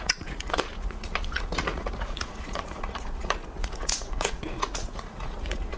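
Small raw-marinated crab's legs and claws being snapped off by hand, close to the microphone: many small, sharp, irregular cracks and clicks of breaking shell.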